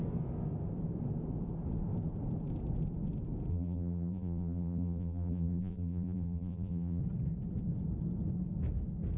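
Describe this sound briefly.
Lexus IS F's 5-litre V8 and tyre noise on rough pavement, heard from inside the cabin as the car drives.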